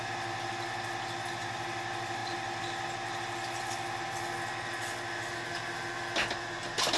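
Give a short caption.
Hardinge DSMA automatic turret lathe running steadily, a hum with several held tones, while a three-tooth hollow mill rough-cuts 1018 steel at low speed and low feed.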